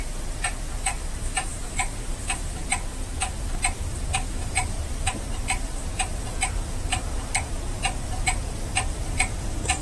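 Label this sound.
ticking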